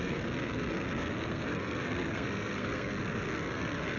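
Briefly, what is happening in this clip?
Steady wind rushing over the microphone of a camera moving along a road, a constant loud rush with no change.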